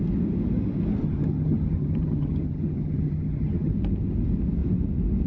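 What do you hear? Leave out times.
Steady low rumble of cabin noise inside a Boeing 737-800 on approach, the CFM56 engines and the airflow over the fuselage heard from a window seat.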